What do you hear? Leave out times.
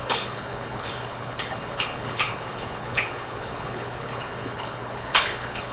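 Close-up eating sounds: wet mouth clicks and smacks of chewing, with light taps of a utensil on a plate. They come as scattered short clicks.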